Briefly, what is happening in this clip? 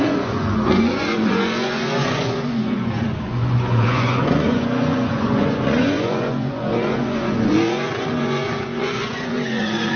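Pontiac Firebird V8 bouncing off its rev limiter.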